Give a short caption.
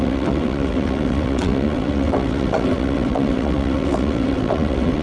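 Steady mechanical hum, with a dozen scattered light clicks and knocks.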